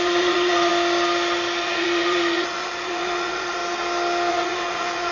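PuRuikai N361 window-cleaning robot running on a mirror, its suction fan giving a steady whine as it holds itself to the glass and moves across it; the level dips slightly about two and a half seconds in.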